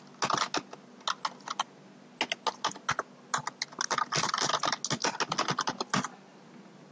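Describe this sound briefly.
Typing on a computer keyboard.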